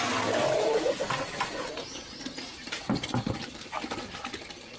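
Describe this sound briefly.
Water poured from a plastic bucket into a large metal pot.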